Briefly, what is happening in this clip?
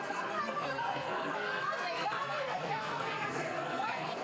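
A crowd of lawmakers' voices talking over one another in a large parliamentary chamber, a steady babble of many people at once amid a commotion on the chamber floor.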